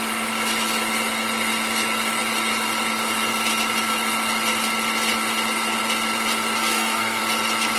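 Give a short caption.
Bridgeport milling machine running.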